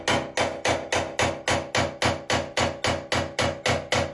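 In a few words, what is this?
metal strikes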